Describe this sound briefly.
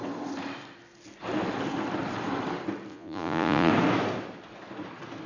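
Brushless electric motors driving a large 3D-printed tank through chain-and-sprocket reduction boxes, the drive running with a steady hum under a rough rattling noise.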